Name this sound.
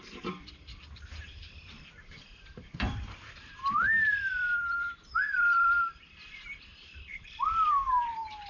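whistle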